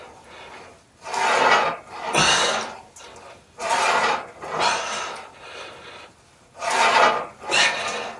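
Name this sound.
breathing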